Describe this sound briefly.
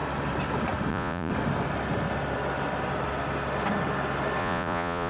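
Kubota DC70 combine harvester's diesel engine running steadily as the crawler machine edges down steel ramps, with occasional sharp metal clanks from the tracks on the ramps. Its low drone builds louder.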